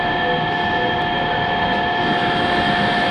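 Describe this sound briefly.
Jet 7x12 horizontal bandsaw cutting through a stack of 1/4-inch flat bar in a gang cut: a steady, even whine of the running saw and blade with a few high tones held throughout.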